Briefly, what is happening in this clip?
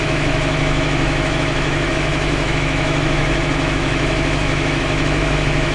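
Tractor diesel engine running at a steady speed, an even drone with no change in revs.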